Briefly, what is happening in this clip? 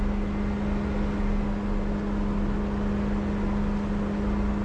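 Off-road vehicle's engine running at a steady pitch while driving a trail, heard as a constant drone over low rumble from the ride.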